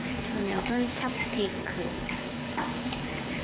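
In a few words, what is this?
frying pan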